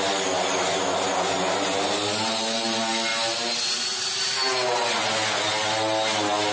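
Electric angle grinder with a sanding disc running against the bare steel of a car bonnet, a steady motor whine whose pitch dips about halfway through and comes back up as the load on the disc changes.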